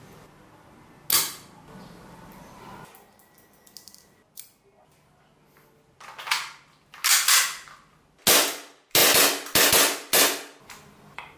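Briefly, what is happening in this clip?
Sharp clicks from handling a KWA-built Umarex MK23 gas blowback airsoft pistol and its magazine, as BBs are pressed into the magazine one at a time.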